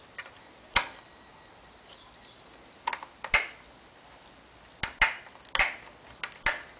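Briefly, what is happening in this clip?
About ten sharp, irregular metallic clicks and taps as a hand works the key in the ignition switch on top of the headlight housing of an old Soviet boxer motorcycle.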